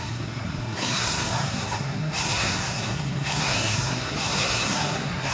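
Makita M8100 corded hammer drill boring through a steel purlin with a twist bit. The motor whine and cutting noise run steadily, the whine rising and falling in pitch about once a second.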